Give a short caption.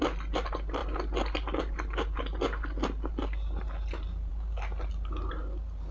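A person chewing food close to the microphone.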